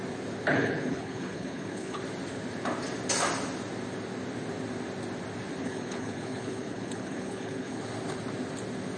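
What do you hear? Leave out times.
Metal clanks and knocks as the orange lid of a carpet centrifuge drum is unlatched and swung open.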